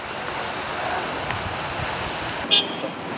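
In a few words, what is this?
traffic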